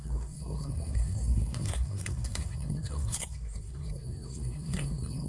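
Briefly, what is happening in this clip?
A dog eating scraps from a small plastic tray: several sharp, irregular clicks and crunches of teeth on the food and the tray, over a low rumbling background.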